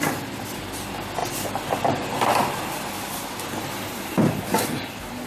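Clunks and knocks of an 11 kg electric concrete breaker and its packaging being handled as it is taken out, the sharpest knock about four and a half seconds in.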